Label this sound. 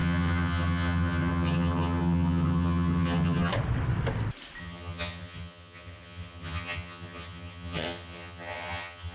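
front door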